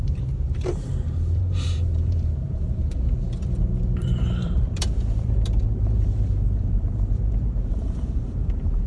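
Car driving slowly, heard from inside the cabin: a steady low engine and road rumble with a few faint clicks and rattles.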